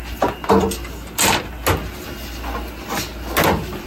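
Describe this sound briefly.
Handling noise as a vacuum cleaner's power cord is gathered and carried past a door.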